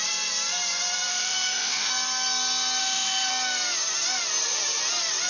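Small electric multirotor's motors and propellers running with a steady high whine, the pitch wavering up and down over the last two seconds.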